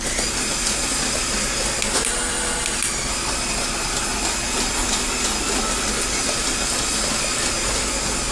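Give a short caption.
Brick-built Mould King QJ steam locomotive running round a circle of plastic track on its two electric motors: a faint steady motor-and-gear whir.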